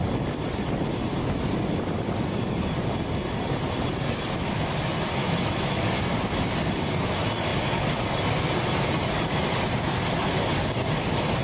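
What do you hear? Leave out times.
Turbine engine of a parked ATR 72 turboprop airliner running steadily: an even rush with a thin, constant high whine over it.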